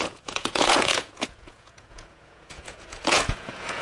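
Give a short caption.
Bubble wrap and packing tape crinkling and tearing as a parcel is cut and pulled open, in irregular bursts with a few sharp snaps.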